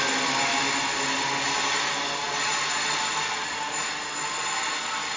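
A steady, loud hiss from a standing steam locomotive letting off steam, as a Class 390 Pendolino electric train rolls past. A faint low hum fades out in the first second.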